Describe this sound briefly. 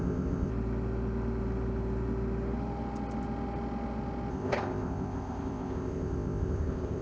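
Mini excavator's diesel engine running steadily.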